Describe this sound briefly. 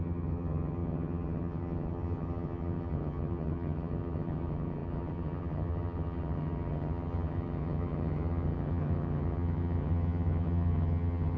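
Leyland National Mk1 bus's 8.2-litre Leyland 0.510 fixed-head turbodiesel running steadily under load as the bus cruises up toward its geared top speed of about 50 mph, heard from inside the cabin at the front with road noise. It grows gradually louder through the stretch.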